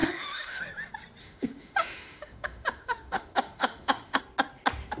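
A person laughing in a quick, regular run of short bursts, about four a second, from about two seconds in. Just before it, right at the start, comes a brief wavering cry.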